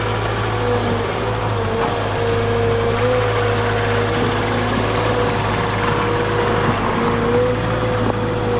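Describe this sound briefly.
Volvo EWR150E wheel excavator's diesel engine running steadily with a held whine, its hydraulics driving a rotary snow broom and plow.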